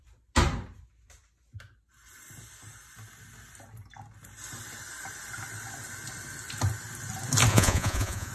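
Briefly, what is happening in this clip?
A tap running into a utility sink.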